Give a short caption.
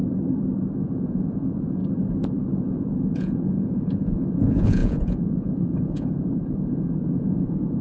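Steady road and engine noise heard inside a moving vehicle's cab.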